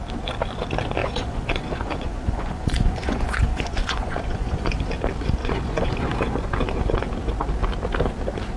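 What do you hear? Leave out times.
Close-miked chewing and biting of a stuffed bread loaf, with many short crackles from the crust.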